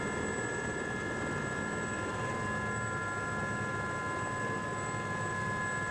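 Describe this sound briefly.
Aérospatiale Gazelle helicopter's turboshaft engine and rotors heard from inside the cockpit as it lands.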